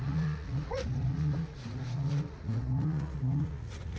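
A vehicle engine running at idle, a steady low rumble, with short swells in pitch that rise and fall.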